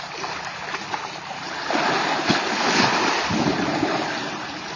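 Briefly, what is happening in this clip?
Muddy water sloshing and splashing around an Asian elephant rolling in a shallow pool, mixed with wind on the microphone.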